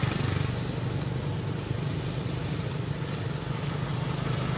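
An engine running steadily at a low hum, under a haze of outdoor background noise.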